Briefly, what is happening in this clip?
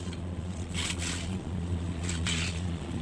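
Knife cutting through crisp napa cabbage leaves on a wooden chopping board.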